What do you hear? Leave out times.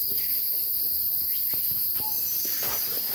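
Steady high-pitched forest insect chorus, with a few faint rustles and knocks.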